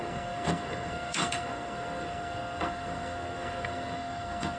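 Small flathead screwdriver prying up the metal rail tabs on the underside of a plastic Lionel FasTrack curve section: a handful of light clicks, the sharpest about one and a half seconds in, over a faint steady hum.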